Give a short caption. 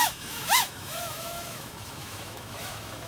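FPV racing quadcopter's motors whining in two short throttle surges as it flies past, over a steady background hiss.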